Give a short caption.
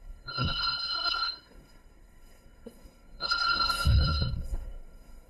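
A telephone ringing.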